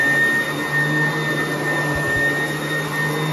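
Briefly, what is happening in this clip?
Sanitaire vacuum cleaner running steadily over carpet, dry-vacuuming it before hot water extraction. Its motor gives a steady high whine over a low hum.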